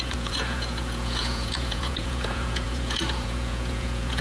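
Screwdriver turning a screw out of the cast-iron casting of a Coleman Air-O-Gas cabin stove, its square nut held against the casting: a few light, irregular metal clicks over a low steady hum.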